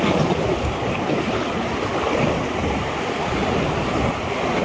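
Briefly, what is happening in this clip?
Whitewater rapids rushing steadily around an inflatable raft, loud and continuous, with gusts of wind buffeting the microphone.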